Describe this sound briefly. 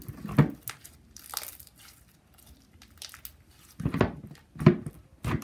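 Nickelodeon Crazy Art "Whoa Watermelon" slime being poked and squished by hand, giving irregular soft wet clicks and squelches.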